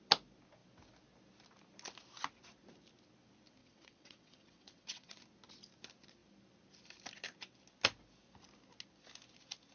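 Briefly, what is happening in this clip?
Trading cards being handled: faint, scattered clicks and light rustles of cards and their plastic holders.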